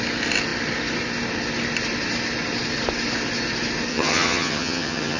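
A few light metal clicks, four in all, as lug nuts are turned by hand onto a trailer wheel's studs, over steady background hiss with a faint hum.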